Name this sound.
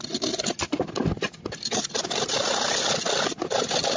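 hand saw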